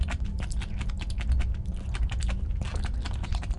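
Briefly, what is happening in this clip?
Close-up chewing of crunchy food: a rapid, irregular run of crisp crunching clicks.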